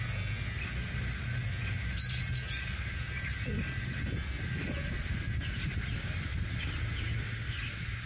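Birds chirping in short, high, rising calls, clearest about two and two and a half seconds in, over a steady low background hum, with a few low knocks near the middle.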